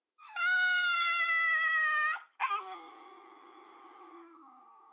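Pit bull dog howling in pain. One high cry is held for about two seconds. A second cry breaks in sharply, drops lower and trails off more quietly. The dog is critically ill, with badly swollen legs, and is writhing in pain.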